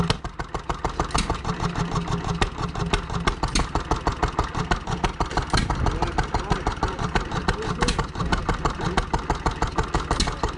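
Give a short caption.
Small vintage stationary gas engine running steadily with a fast, even firing beat.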